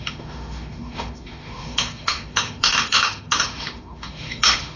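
Spoon clinking and scraping against a small bowl as seasoning is spooned out of it: a run of sharp, irregular clinks, about two or three a second, starting about two seconds in.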